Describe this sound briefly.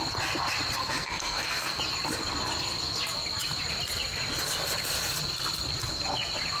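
Close-up eating sounds: chewing a mouthful of rice and fish, with small clicks of wooden chopsticks against a bowl, scattered throughout. Behind them a steady, high insect call keeps on.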